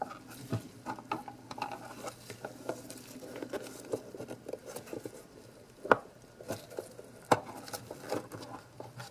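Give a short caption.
Plastic case halves of a Fluke 83 multimeter being worked apart by gloved hands: scattered small clicks and rubbing, with a few sharper clicks.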